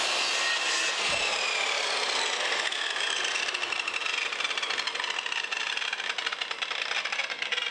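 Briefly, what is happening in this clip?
Triton TA235CSL circular saw with a 40-tooth TCT blade running through wood in a fence-guided rip cut.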